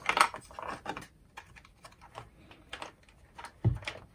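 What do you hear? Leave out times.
Plastic clicks and rattles from a Makita DCF203 cordless fan's housing and power-connector lead as the lead is worked out of its plastic clips and lifted away.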